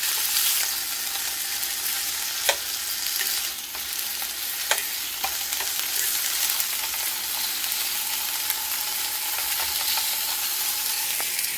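Thick slices of homemade smoked bacon sizzling steadily in a nonstick frying pan, with a few sharp clicks as the slices are turned with a fork.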